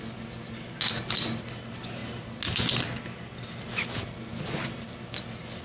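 Seashells clicking and clattering against one another as they are picked up and set down: a few sharp clicks about a second in, a quick cluster near three seconds, then a couple of light ticks.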